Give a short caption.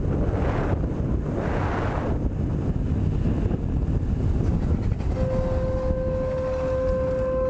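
Honda Click 125i scooter's single-cylinder engine pulling away.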